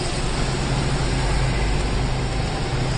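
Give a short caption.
Steady engine and road noise of a vehicle driving along a highway, with a vehicle horn.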